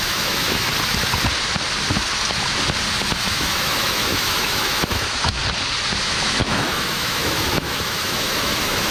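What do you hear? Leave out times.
Floodwater pouring down a cave shaft as a waterfall, a loud steady rush.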